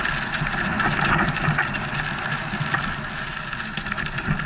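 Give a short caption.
Mountain bike riding fast down a dirt forest trail: a steady rush of tyres on dirt and wind on the microphone.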